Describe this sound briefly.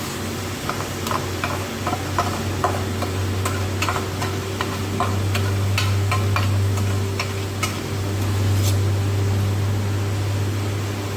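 A metal spatula scraping and clicking against a black iron kadai as a thick ground coconut and poppy-seed paste is stirred and fried. A steady low hum runs underneath.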